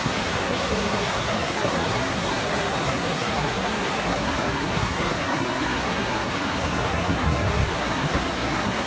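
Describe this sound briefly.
Waterfall cascading over rock tiers.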